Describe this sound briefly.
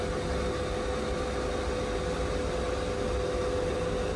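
Passenger lift travelling in its shaft.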